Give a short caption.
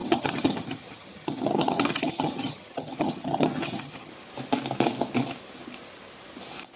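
Broken slate-pencil pieces clattering and crunching against each other in a bowl as they are stirred by hand and pressed with the base of a glass, in repeated bursts of dense small clicks with short breaks.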